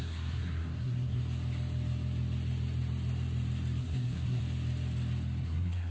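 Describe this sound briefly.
Ford Mustang engine running.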